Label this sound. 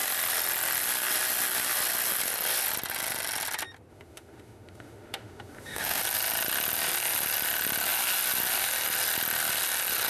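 power tool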